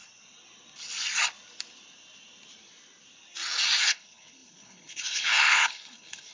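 Alabama Damascus steel knife blade slicing through a sheet of paper, three short scratchy cutting strokes each about half a second long, a test of how sharp the edge is.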